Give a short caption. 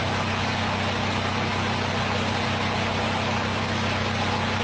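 Motor of a spinning LED fan clock spinning up.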